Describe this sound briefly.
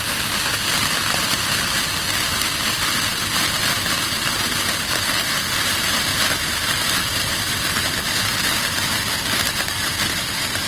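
Five Keller sparklers (Wunderkerzen) burning together: a steady fizzing hiss full of tiny crackling pops.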